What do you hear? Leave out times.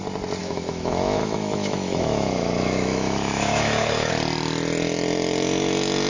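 1954 BSA D1 Bantam's two-stroke single-cylinder engine running and being revved, its pitch rising and falling again and again.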